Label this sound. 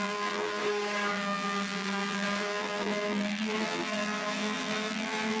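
orbital sander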